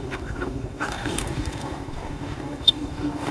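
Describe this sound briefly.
Trail motorcycle engine running while being ridden.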